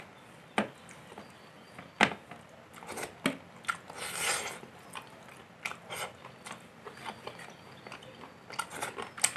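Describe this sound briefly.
Mouth sounds of someone eating chicken curry and polao rice by hand: chewing and biting, with scattered sharp clicks and crunches at an irregular pace.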